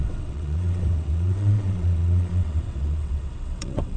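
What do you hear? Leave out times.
Renault Thalia's engine revved with the gas pedal, heard from inside the cabin.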